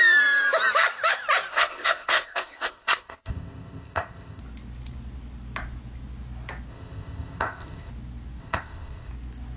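A horse whinnying: a loud high call that falls in pitch, then breaks into a shaking series of pulses, about four a second, that fade out over some three seconds. After it comes a low steady hum with faint clicks about once a second.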